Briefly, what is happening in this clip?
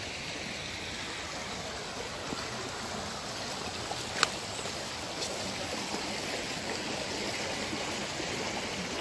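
Muddy storm runoff from heavy rain running steadily down an eroded dirt gully, with a few faint clicks.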